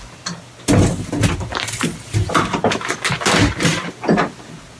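Scattered rustles and soft knocks of a person moving about and handling things, several irregular sounds with the loudest about three and a half seconds in.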